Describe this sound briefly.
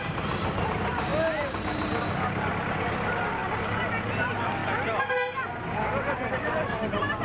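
A large crowd talking at once, a dense babble of many voices.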